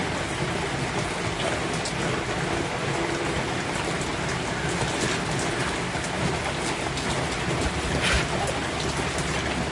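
Steady rain falling, with scattered sharp clicks and crunches from goats biting and chewing dried corn kernels off the cob.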